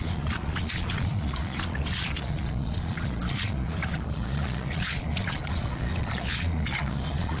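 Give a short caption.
Handling at an ice-fishing hole while a tip-up rig is set: water and slush sloshing, with many irregular sharp clicks and crackles over a low steady rumble.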